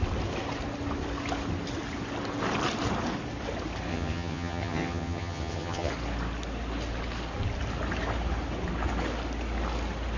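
Sea water splashing and lapping around a kayak being paddled, with one louder splash about two and a half seconds in. Wind rumbles on the microphone throughout.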